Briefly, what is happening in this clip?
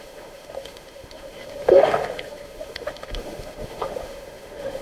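Underwater water noise heard through a camera housing.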